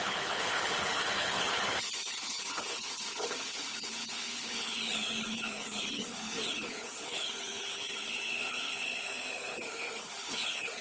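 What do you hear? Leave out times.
Electric hand drill mounted in a drill press stand, its motor whining and wavering in pitch as the bit is fed into a metal bar.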